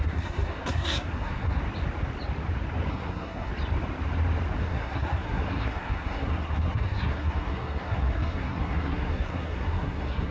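Wind rumbling and buffeting on the microphone, in gusts, over a steady outdoor background hiss, with a few faint short ticks.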